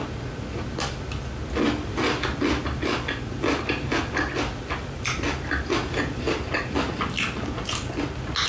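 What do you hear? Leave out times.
A person chewing and biting fried chicken with corn and cheese close to the microphone.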